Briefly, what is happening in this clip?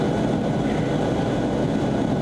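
Steady cabin drone of a Boeing 737-800 in its climb after takeoff: its CFM56-7B turbofan engines and the rush of air over the fuselage heard from inside the cabin.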